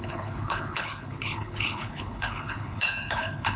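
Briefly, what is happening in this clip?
Metal spoon stirring a thick sauce marinade in a ceramic bowl.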